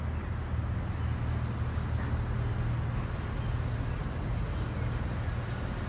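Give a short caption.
Diesel locomotive engine running steadily close by, a low, even hum.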